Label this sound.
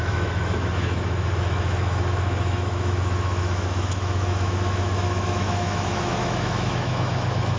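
train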